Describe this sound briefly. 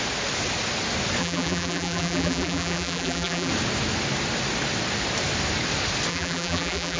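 Steady rain hissing, with thunder rumbling low several times.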